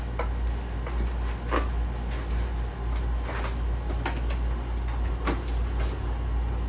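Irregular light knocks and clicks from hands handling installation materials, over a steady low hum.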